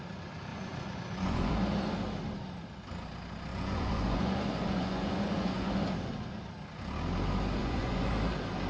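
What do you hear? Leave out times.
Diesel engine of a JCB 3DX backhoe loader running, revving up and settling again several times under hydraulic load as the front bucket is worked, with water churning around the machine.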